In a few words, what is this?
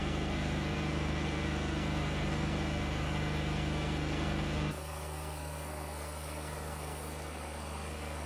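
sawmill engine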